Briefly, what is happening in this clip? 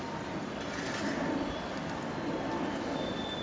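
Crows cawing.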